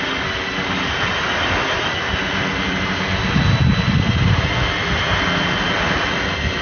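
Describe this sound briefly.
Multirotor drone's electric motors and propellers whirring steadily in a low hover: several steady tones over a rushing hiss, their pitches drifting slightly as the motors adjust thrust.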